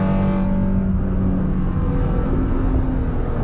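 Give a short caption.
BMW S52 inline-six, fitted with an M50 intake manifold and a straight-piped race exhaust, heard from inside the stripped cabin of an E36 M3 race car on track.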